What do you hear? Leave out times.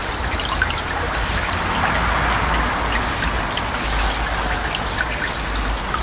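Small stream running, a faint, steady trickling of water.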